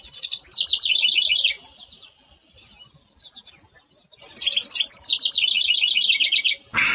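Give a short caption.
Songbirds singing: two long phrases of rapid repeated notes, with a few short separate chirps between them.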